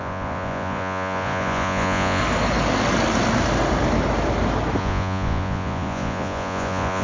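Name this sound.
truck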